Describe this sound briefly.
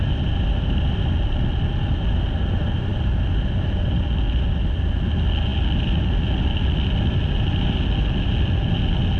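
Motorcycle riding at a steady cruise: the engine's even drone with steady pitch, under a heavy low rumble of wind and road noise.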